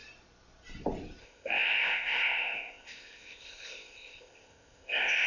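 A woman breathing hard through a slow core exercise: two audible breaths, one about two seconds in and one near the end, with a brief soft sound about a second in.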